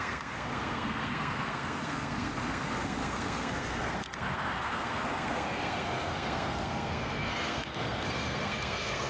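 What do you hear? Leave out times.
Boeing 737-400 freighter's CFM56-3 turbofan engines on final approach.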